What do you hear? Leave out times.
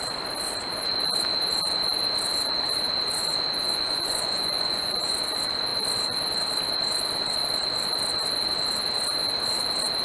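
Night insects singing: a steady high-pitched trill of crickets.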